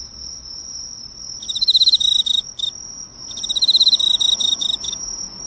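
Cricket singing: two trills of rapid chirping pulses, each about a second and a half long, at about one and a half and three and a half seconds in, over a steady high-pitched note that runs underneath.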